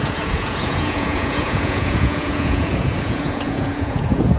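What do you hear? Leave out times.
Wind on the microphone and road rumble from a bicycle riding along a city street, with scattered clicks and rattles.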